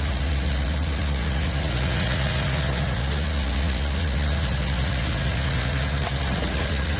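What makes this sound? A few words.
boat engine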